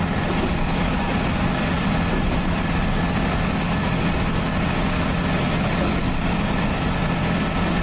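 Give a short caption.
Diesel railcar heard from inside the passenger cabin, its engine and wheels on the rails making a steady low drone as the train travels.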